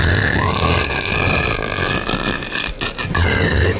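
A man's long, drawn-out raspy croak from the throat, like a belch, acted as a comic death rattle.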